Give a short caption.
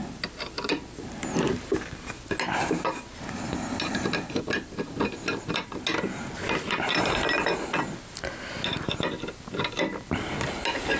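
A hand tool clicking and scraping on metal as a threaded fitting is wound off the hub of an Autoprop H6 feathering propeller. There are many small irregular clicks.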